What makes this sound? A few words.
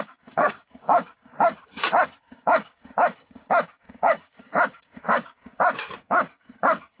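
dog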